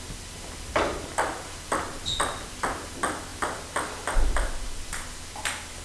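A table tennis ball bouncing repeatedly on a hard surface: about fifteen sharp clicks that come quicker and quicker, then two more spread out near the end.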